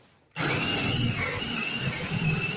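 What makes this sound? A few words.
drill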